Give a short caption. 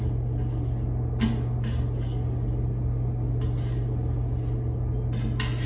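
Kitchen spatula scraping and tapping against the nonstick inner basket of an air fryer while scooping out cooked zucchini noodles: a dozen or so short, irregular scrapes and knocks.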